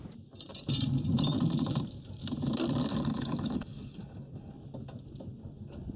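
Anchor chain rattling over the bow of a sailboat in two bursts of about a second each, then lighter clinks and knocks on deck.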